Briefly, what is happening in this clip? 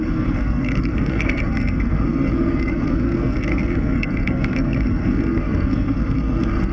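Seated electric scooter riding along a paved path: a steady motor whine that drifts slightly in pitch over tyre rumble and wind noise on the microphone. A few sharp knocks break in.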